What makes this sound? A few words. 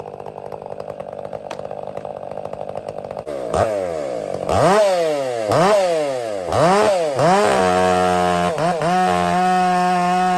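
chainsaw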